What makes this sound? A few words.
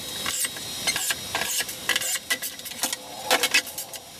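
cordless drill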